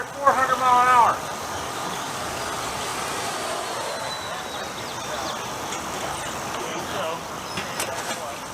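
A brief voice about half a second in, then faint steady outdoor ambience with a high, thin hiss.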